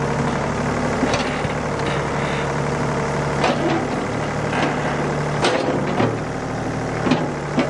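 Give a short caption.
Ford 555 backhoe's engine running steadily under load while the bucket digs at a tree stump, its valve lash freshly set.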